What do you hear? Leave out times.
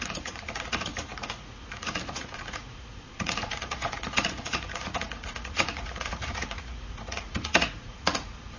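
Typing on a Cooler Master CMStorm Novatouch TKL keyboard with Topre hybrid capacitive switches of 45 g uniform weighting. A steady run of keystrokes with a few short pauses, and a couple of louder key hits.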